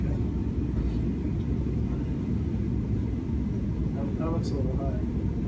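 Steady low rumble of room noise, with faint distant voices about four and a half seconds in.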